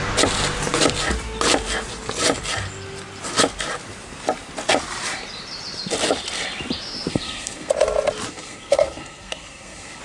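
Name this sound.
knife chopping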